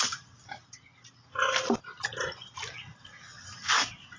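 Water splashing and dripping as an object is dipped into a shallow basin of water, in a few separate short splashes.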